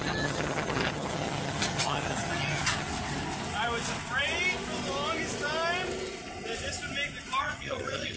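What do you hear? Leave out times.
Lifted VW Baja Bug driven off-road over a rocky gravel trail: the engine is running under way.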